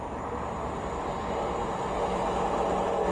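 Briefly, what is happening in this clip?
Mainline diesel locomotive running light engine past.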